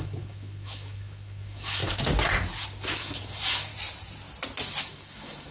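Clicks and knocks of a glass patio door being opened, with the loudest, duller knock about two seconds in and two sharp clicks about four and a half seconds in, over a low steady hum.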